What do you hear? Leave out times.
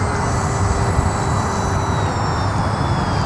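Electric ducted fan of an RC Habu model jet whining as it taxis on the ground.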